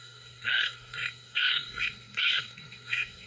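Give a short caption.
Toucan croaking.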